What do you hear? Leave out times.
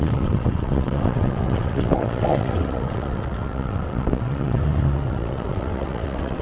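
Wind buffeting the microphone on a moving motor scooter, over the scooter's engine and the surrounding street traffic.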